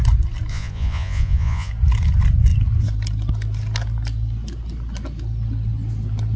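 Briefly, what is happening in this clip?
Irregular crackling of a wrapper and chewing as a bread roll is eaten, over a steady low hum.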